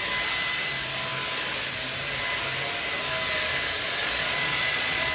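YOKEKON cordless stick vacuum's brushless motor running steadily, a high whine over rushing air, while its motorized brush head is pushed back and forth over a fabric sofa cushion.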